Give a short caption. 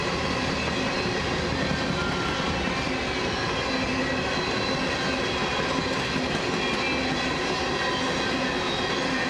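Coal hopper cars of a long freight train rolling past close by: steel wheels running on the rail, loud and steady, with several high ringing tones held above the rumble.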